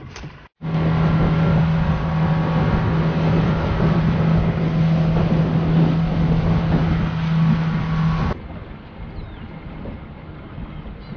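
Outboard motor of a small open fishing boat running at speed, a loud steady engine drone with rushing wind and water. Nearly eight and a half seconds in it cuts abruptly to a much quieter, lower engine and water sound as the boat moves slowly near shore.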